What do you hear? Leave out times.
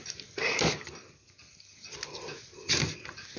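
A dog rummaging at a plastic tub.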